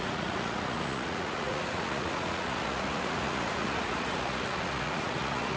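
Steady wash of city traffic noise with no single vehicle standing out.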